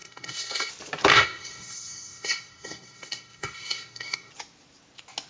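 Paper stickers handled and pressed down onto a spiral planner page: soft paper rustling and small taps, with one sharp click a little under one and a half seconds in.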